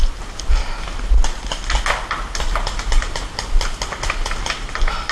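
Paintball markers firing, a rapid, irregular run of sharp pops that grows thickest in the middle, over low thumps of the wearer moving.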